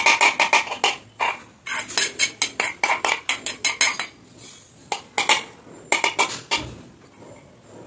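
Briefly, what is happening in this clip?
A spoon scraping and clinking against a stainless steel bowl as food is scooped out, in several quick runs of strokes with short pauses between.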